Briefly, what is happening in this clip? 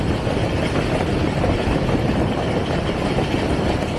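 A passenger train running at speed, heard from an open door or window of the coach: a steady rumble of wheels on the rails and the coach's running noise.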